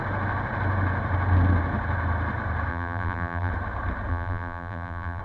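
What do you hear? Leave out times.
Polaris Sportsman 570 ATV's single-cylinder engine running steadily while riding.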